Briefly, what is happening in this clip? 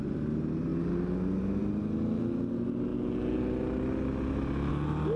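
Yamaha XT 660's single-cylinder four-stroke engine under way, its pitch climbing steadily as the bike accelerates.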